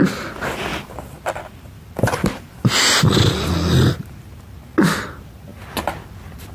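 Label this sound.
cardboard box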